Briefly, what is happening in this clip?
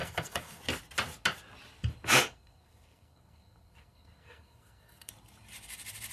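Plastic clicks and knocks as a graphics-card fan is taken apart by hand and its rotor pulled off.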